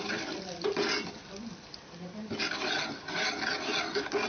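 Long metal ladle stirring thick herb soup in an aluminium pot, scraping and clinking against the pot, with a sharper knock about a second in and another near the end.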